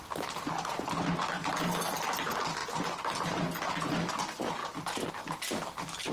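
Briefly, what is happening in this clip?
Troops on the march: many horses' hooves clattering on cobblestones, mixed with the tramp of marching feet, a dense run of knocks that keeps on throughout.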